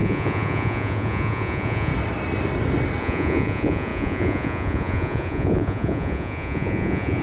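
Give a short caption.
Jet airliner's engines running at taxi power: a steady whine over a low hum.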